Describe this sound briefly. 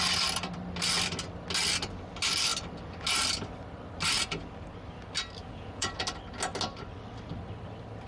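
Socket ratchet wrench clicking as it is worked back and forth, tightening nuts onto bolts.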